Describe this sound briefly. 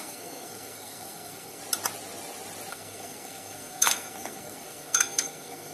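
Cooked cluster beans sizzling steadily in a stainless-steel pan.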